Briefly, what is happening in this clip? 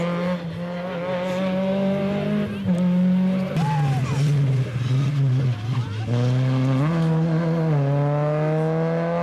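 Rally car engines revving hard through the gears as the cars pass at speed, the pitch climbing with each gear and dropping at every shift, over and over.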